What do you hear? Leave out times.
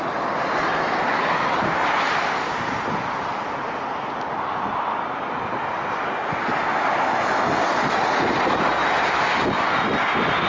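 Jet engines of a Boeing 787-8 Dreamliner on final approach to land.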